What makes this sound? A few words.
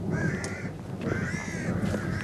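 crow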